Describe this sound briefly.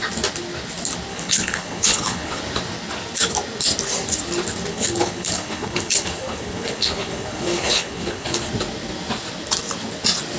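Close-up eating sounds: a person chewing rice and curry eaten by hand, with many sharp, irregular wet mouth clicks and smacks.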